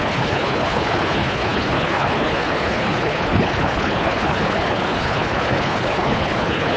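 Shōmyō Falls, a tall waterfall plunging into a gorge, giving a steady, even rush of falling water. A brief low thump sounds about three seconds in.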